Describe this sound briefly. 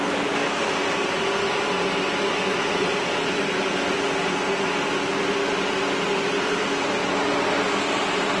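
Loud, steady engine-driven machine noise at a firefighting operation: a hum of several held tones under an even hiss, with no change in speed.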